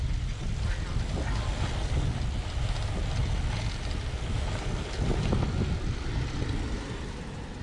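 Wind buffeting the microphone: a steady, fluctuating low rumble, with a brief click near the end.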